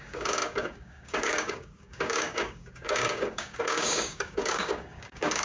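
Socket ratchet clicking in short strokes about once a second as a stubborn engine-shroud bolt is worked loose a little at a time, turned back and forth as it binds.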